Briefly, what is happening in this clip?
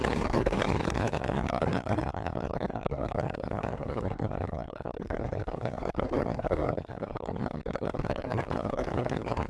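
Wind rushing and buffeting over the onboard camera's microphone on a Zongshen electric racing motorcycle at speed. It is a steady noisy rush with no engine note, easing slightly a couple of times.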